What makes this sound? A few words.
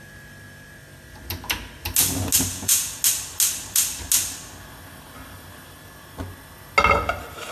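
gas stove igniter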